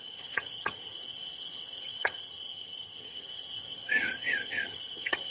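Forest ambience: a steady, high insect drone at several pitches, a few sharp clicks, and about four seconds in, three short whistled chirps.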